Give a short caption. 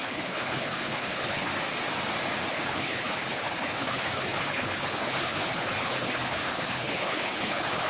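Water of a shallow forest stream rushing over rocks in small cascades, a steady hiss that grows slowly louder.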